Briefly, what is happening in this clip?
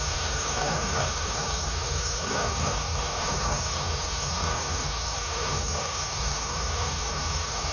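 Gravity-feed airbrush spraying white paint, a steady hiss of air with a steady hum underneath.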